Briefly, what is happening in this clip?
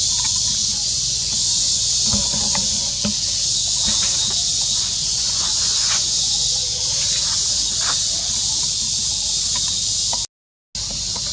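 Steady high-pitched chorus of insects in forest, with a low rumble underneath.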